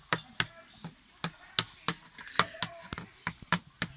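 Ceramic coffee mug being walked across a plastic table by fingers inside it, its base knocking on the tabletop in quick, irregular taps, about ten in all.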